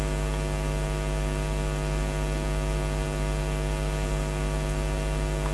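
Steady electrical mains hum with a stack of overtones, unchanging throughout, with one faint click near the end.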